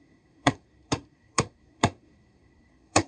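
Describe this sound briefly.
Small hammer tapping a watch part held in pliers against a workbench.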